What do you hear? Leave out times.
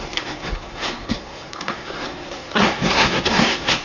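Foam packing insert being handled and pulled out of a cardboard box: scattered light clicks and rustles.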